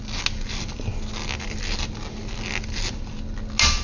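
Torque screwdriver being turned on a battery terminal nut: faint rubbing and ticking of gloved hands on the tool, then one sharp click near the end, the tool breaking away at its set torque.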